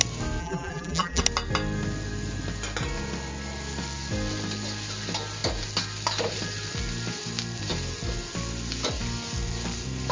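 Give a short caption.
Broccoli, onion and carrot sizzling in hot oil in a wok on high flame while a metal wok ladle stirs and tosses them. Sharp clinks of the ladle against the pan come at irregular moments throughout.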